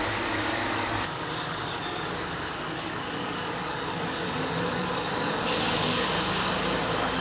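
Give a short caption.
Heavy diesel engines in a run of cut-together clips.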